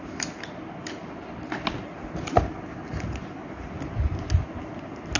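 Scattered light clicks and taps of small cosmetics packaging and lipstick cases being handled, with a few dull thumps in the second half and a quick run of louder clicks near the end.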